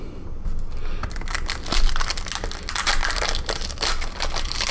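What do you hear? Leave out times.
Foil wrappers of Panini Prizm basketball card packs being torn open and crinkled, pack after pack, in many short crackly rips.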